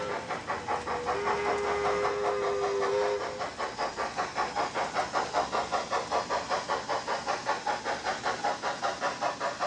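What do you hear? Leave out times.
Sound units of HO-scale Trix New York Central H6 Mikado model steam locomotives.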